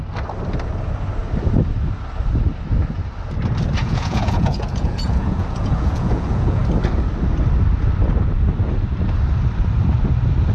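Strong wind buffeting the microphone over the steady rumble of a heavy truck, with a few clicks and knocks near the start and again about three and a half to four and a half seconds in.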